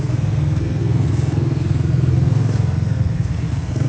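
An engine running steadily close by, a low rumble that swells slightly midway.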